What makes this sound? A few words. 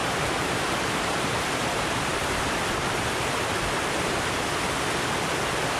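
stream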